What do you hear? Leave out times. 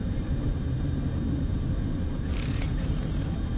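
Steady low rumble on the flight deck of a Boeing 737-800 rolling slowly on the ground after landing.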